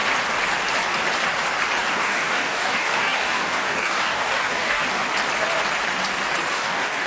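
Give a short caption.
Audience applauding steadily.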